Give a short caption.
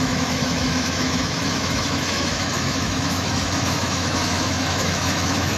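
Yanmar rice combine harvester's diesel engine and its cutting and threshing machinery running steadily.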